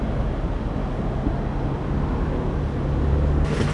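City street noise: a steady low rumble and hum, turning brighter and hissier a little before the end.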